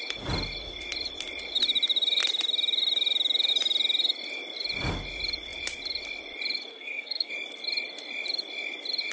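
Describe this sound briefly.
Night-time ambience of crickets chirping in steady pulses.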